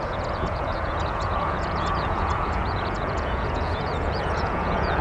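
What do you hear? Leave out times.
Jetstar Japan Airbus A320-200 jet airliner on final approach, its engine noise growing steadily louder as it closes on the runway. A low rumble runs underneath throughout.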